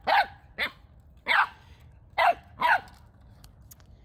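Nine-week-old boxer puppy barking: about five short barks in quick succession over the first three seconds, then quiet apart from a few faint ticks. These are full 'big boy' barks rather than the puppy's usual yelps.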